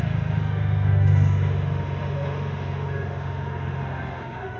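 Kawasaki Teryx S LE side-by-side's engine running under way, its note swelling to a peak about a second in, then easing off gradually.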